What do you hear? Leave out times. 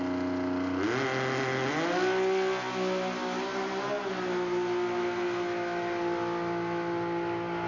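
Ford NASCAR V6 of a Pro Stock drag car idling steadily.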